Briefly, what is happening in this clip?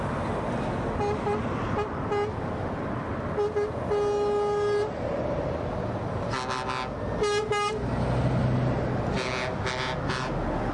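Passing trucks with engines running, sounding their horns repeatedly: a string of short toots and several longer held blasts, mostly at one pitch, over steady road traffic noise.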